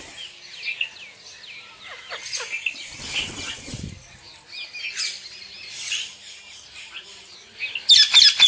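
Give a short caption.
Rose-ringed parakeets giving short, shrill screeching calls.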